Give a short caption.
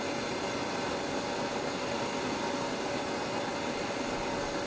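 Forge blower fan running steadily with a whine, blowing air through the coal forge fire while an axe head heats.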